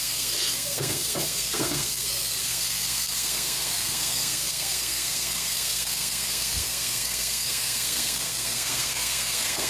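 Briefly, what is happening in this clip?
Tomatoes and onions sizzling in a hot steel wok, with scattered clicks and scrapes of a metal ladle against the pan as they are stirred.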